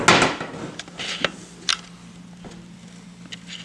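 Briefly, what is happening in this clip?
Hands working on a sheet of plywood.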